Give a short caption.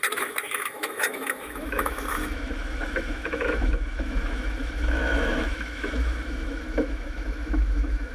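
Water rushing and splashing along the hull of a racing sailboat under way.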